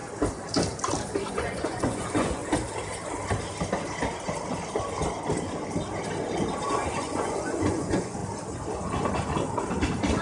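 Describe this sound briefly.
Narrow gauge steam locomotive running, heard from aboard the train: a loose, continuous rhythm of exhaust chuffs with hiss and rattle.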